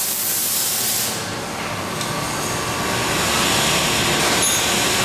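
Centerless grinder thrufeed grinding carbide rods with a diamond wheel under coolant: a loud hiss that drops away about a second in, leaving a steadier machine noise.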